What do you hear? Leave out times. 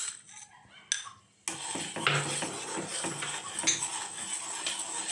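A spoon clinking and scraping against a pan while stirring milk and custard powder as it thickens.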